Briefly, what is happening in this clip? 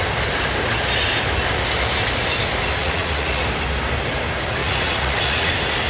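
Cars of a heavy Union Pacific freight work train rolling steadily across a steel trestle on a steep downgrade, wheels clicking over the rail and squealing high-pitched.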